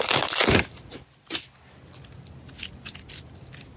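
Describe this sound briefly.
Thin plastic piping bags crinkling and rustling as thick slime is squeezed and peeled out of them.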